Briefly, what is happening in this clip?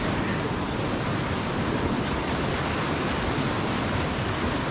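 Tirthan River rushing steadily: a constant, even roar of fast-flowing mountain water.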